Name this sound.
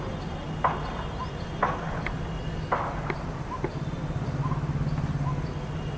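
barbet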